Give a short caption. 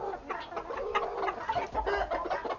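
A flock of chickens clucking continuously, many short overlapping calls, while they feed on a pile of fresh greens.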